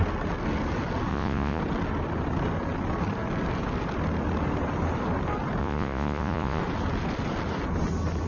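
Steady wind blowing on a phone microphone aboard a moving boat, with the boat's engine droning low underneath and water rushing along the hull.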